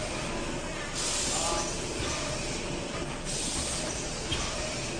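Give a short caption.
Automatic case-making machine for hardcover book covers running through its cycle: a steady machine hum and clatter.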